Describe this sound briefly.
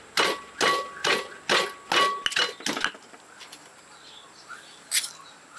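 Stone pestle pounding chillies and shallots in a stone mortar.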